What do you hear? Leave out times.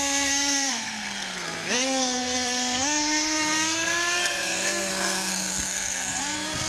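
Radio-controlled motorcycle's motor running, its pitch rising and falling over and over as the throttle is opened and closed through the turns.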